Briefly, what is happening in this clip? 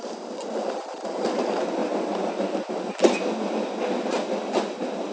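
Scattered computer keyboard and mouse clicks over a steady hiss of room and microphone noise.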